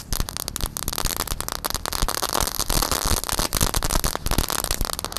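A pack of crackling firework eggs (telur dino pratek) going off at once on the ground: a dense, rapid, irregular run of sharp snaps and pops.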